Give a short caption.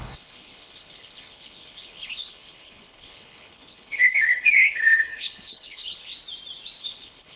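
Woodland songbirds singing, many short chirps and trills from several birds.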